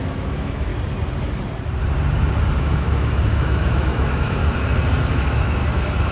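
Steady street traffic noise, a low rumble of car engines with a hiss of city sound above it, growing louder about one and a half seconds in.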